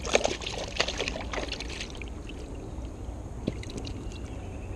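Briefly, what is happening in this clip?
Steady low rush of creek water and wind on the microphone at the water's edge.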